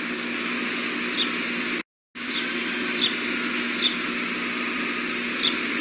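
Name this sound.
osprey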